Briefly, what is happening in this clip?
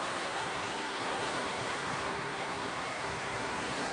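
Moderate Baltic Sea waves breaking and washing up a sandy beach: a continuous rush of surf that swells and eases gently.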